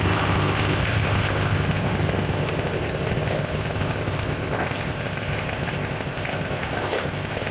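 Small motorbike engine running steadily at low speed, a continuous low putter of rapid firing pulses.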